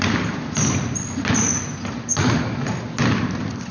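A basketball being dribbled on a hardwood gym floor in a slow, steady rhythm, about six bounces, each echoing in the gym. Short high squeaks, typical of sneakers on the floor, come between the first few bounces.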